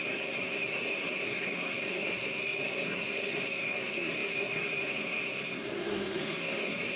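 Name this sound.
lathe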